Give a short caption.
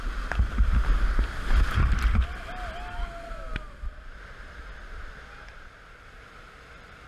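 Whitewater rushing down a steep rocky creek.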